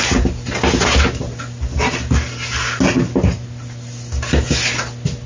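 Athletic shoes being handled and set down on a wooden workbench: a string of soft, irregular knocks and rustles, the sharpest about three seconds in, over a low steady hum.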